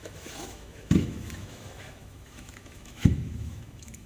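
Two dull thumps from hands handling a karaoke speaker cabinet, one about a second in and another near the end, with faint handling noise between them.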